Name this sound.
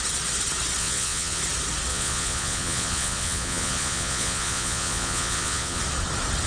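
firework wheel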